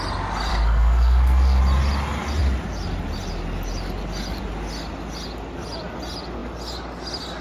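A motor vehicle passing close by on the road, its low rumble swelling and fading over the first three seconds, followed by a steady wash of outdoor noise.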